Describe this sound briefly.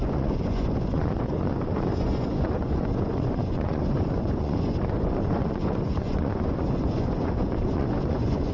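Wind rushing past the open window of a moving, non-air-conditioned green passenger coach, buffeting the microphone, over the steady running rumble of the train on the track.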